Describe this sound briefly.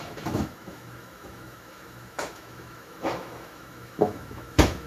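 Kitchen cupboard and fridge doors being opened and shut and things knocked about while someone rummages inside: a string of separate knocks and clatters.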